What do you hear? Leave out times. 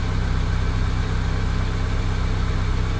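Honda Accord's engine idling steadily, heard from inside the cabin.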